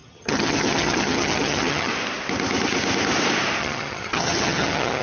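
Automatic machine-gun fire in long unbroken bursts, starting suddenly about half a second in, with fresh loud onsets about two and a half and four and a half seconds in.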